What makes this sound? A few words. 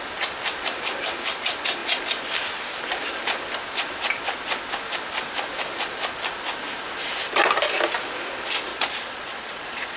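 comb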